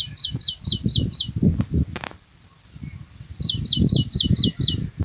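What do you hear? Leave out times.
A small songbird singing three quick runs of six or seven high, down-slurred notes.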